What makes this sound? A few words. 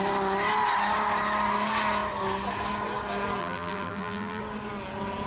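drift car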